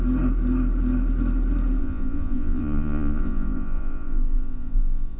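Rally car engine, a Peugeot 206, running steadily, heard from inside the stripped, roll-caged cabin; its note shifts slightly a little past halfway.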